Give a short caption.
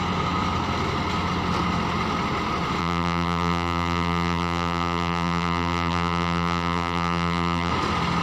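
Massey Ferguson 385 tractor's diesel engine running steadily under load, driving a PTO-powered thresher through its shaft while pearl millet heads are fed in. The thresher adds a steady whine over the engine drone.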